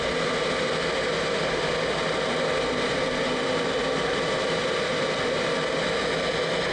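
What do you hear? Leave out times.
CNC machine running a laser-engraving pass on wood: a steady mechanical whir with a few constant tones over a noisy hiss, with no change in level.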